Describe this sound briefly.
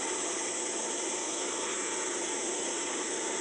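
Diesel-hauled double-stack intermodal freight train passing close below: locomotive engines running and container cars rolling over the rails, heard as a loud steady hiss.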